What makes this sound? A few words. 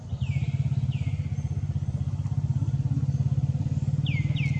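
engine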